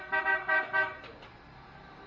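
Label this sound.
motorcycle horn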